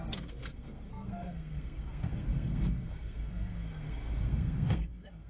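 Low engine and road rumble heard inside a van's cabin. It swells twice, with a few sharp clicks and faint voices in the background.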